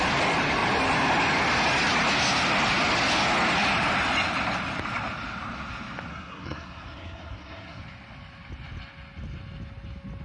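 Pakistan Railways passenger coaches rolling past close by on the next track: a loud, steady rush and rumble of wheels on rails that fades over about four to six seconds as the train draws away. A quieter, unsteady low rumble of wind on the microphone follows.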